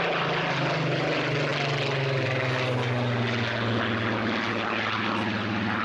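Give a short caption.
Supermarine Spitfire PR XIX's Rolls-Royce Griffon V12 engine and propeller during a loud display pass.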